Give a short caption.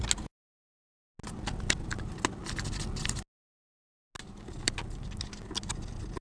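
Thin aluminium foil being handled and crumpled by hand, crinkling and crackling in sharp little clicks.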